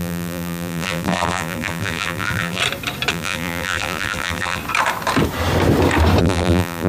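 A faint run of small, irregular clicks and rattles as a cassette tape player that has just broken is handled and its parts and buttons are worked. Heavier low thumps follow near the end.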